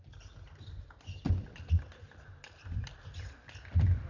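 A fast table tennis rally: the celluloid-type plastic ball clicking off the rackets and the table, with heavy thuds of the players' feet on the court floor as they move.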